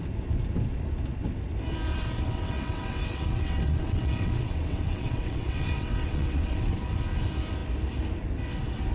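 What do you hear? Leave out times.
A moving train heard from on board, with a steady low rumble throughout.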